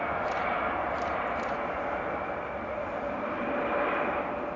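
Embraer E-Jet regional airliner's twin turbofan engines at takeoff thrust during the takeoff roll: steady engine noise with a high whine on top, swelling slightly about four seconds in as the nose starts to lift.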